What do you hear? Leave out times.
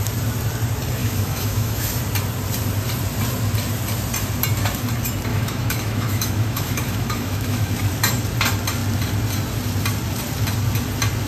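Garlic fried rice sizzling on a steel teppanyaki griddle while two metal spatulas scrape, chop and tap against the plate in irregular clicks, over a steady low hum.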